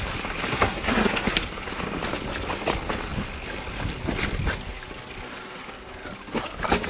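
Mountain bike rolling fast over rough, rocky trail: repeated knocks and rattles from the wheels, suspension and frame over a steady low rumble of wind buffeting the camera microphone.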